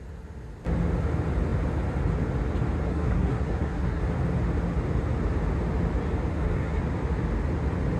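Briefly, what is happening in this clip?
Steady low engine drone with a faint hum, heavy machinery running on the offshore vessels.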